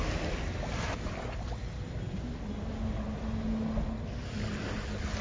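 Small waves washing up on a sandy beach, two swashes about four seconds apart, over a steady rumble of wind on the microphone. From about two seconds in, a steady low hum runs underneath.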